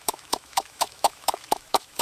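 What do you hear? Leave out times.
Wooden pestle pounding chillies and garlic in a wooden mortar.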